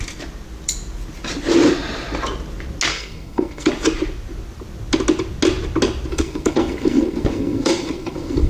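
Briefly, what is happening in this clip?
Small screwdriver backing screws out of the plastic housing of an HP LaserJet MFP scanner unit: faint scattered clicks, with short squeaky scraping as the tip turns in the screw heads.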